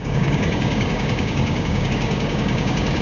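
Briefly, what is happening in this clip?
Car engine and road noise heard from inside the moving car's cabin, steady.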